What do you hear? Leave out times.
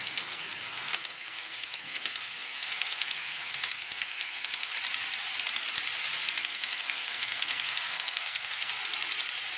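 KATO N-gauge E233 series model train running on its track: a steady high hiss with fast clicking and rattling.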